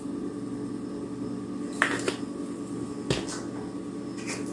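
A pepper shaker shaken over a piece of raw chicken and set down on a granite countertop: a few light clicks about two seconds in, then a sharper knock a little after three seconds, over a steady low hum.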